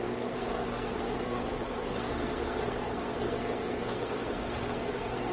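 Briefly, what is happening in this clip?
Water heating in a kettle for hand-drip coffee: a steady hiss with a low hum, not yet at the boil.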